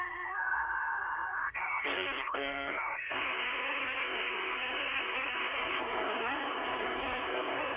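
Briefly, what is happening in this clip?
Dial-up modem connecting over a phone line. A steady high tone with regular ticks gives way to a short burst of rapid warbling tones.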